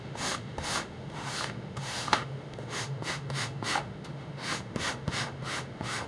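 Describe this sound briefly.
A freshly sharpened chef's knife with a 1200-grit edge slicing through folded newspaper.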